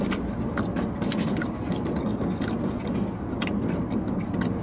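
A person chewing and eating chicken wings, with irregular small clicks and smacks of mouth and fingers and of food handled in a plastic takeout container, over a faint steady hum.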